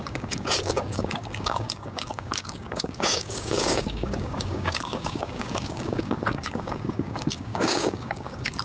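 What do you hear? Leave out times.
Close-miked eating sounds: biting and chewing glazed roast meat, with crunches and wet clicks, and gloved hands tearing the meat apart.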